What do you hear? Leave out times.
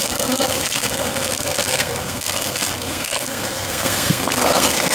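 Honeybees buzzing faintly around an open hive while plastic sheeting and a woven sack are rustled and crinkled as the hive is covered.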